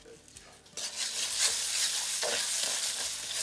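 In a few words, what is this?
frying pan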